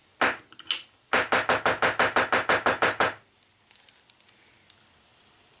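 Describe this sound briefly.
Fly-tying hair stacker tapped on the bench to even the tips of a bundle of deer hair: a few single knocks.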